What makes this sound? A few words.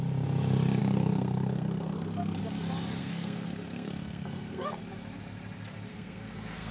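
motorcycle engine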